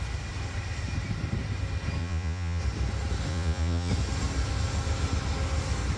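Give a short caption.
Amtrak Downeaster passenger coaches rolling past as the train slows to a stop, a steady low rumble of wheels on rail with scattered brief high squeals from the wheels.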